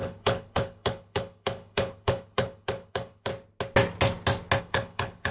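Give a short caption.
Hammer striking a steel pin punch to drive a tight roll pin out of an aluminium pulley hub: one blow.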